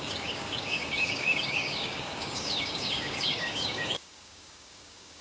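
Outdoor ambience of small birds chirping, many quick falling chirps over a steady background hiss, that cuts off abruptly about four seconds in to faint room tone.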